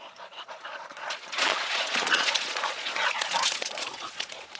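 Springer spaniel whimpering close by, mixed with irregular scuffing and rustling that gets louder about one and a half seconds in.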